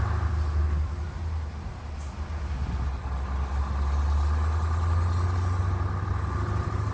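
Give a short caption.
Scania V8 diesel truck engine with an open-pipe exhaust, heard from the cab as it pulls under load.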